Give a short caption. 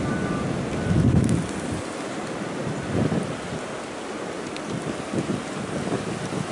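Blizzard wind blowing steadily, with irregular gusts buffeting the microphone in low booms.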